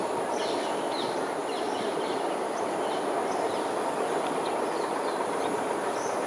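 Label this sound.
birds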